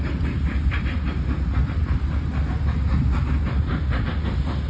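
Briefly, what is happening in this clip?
Steam locomotive running with a rapid, steady chuff of exhaust, growing louder as it approaches.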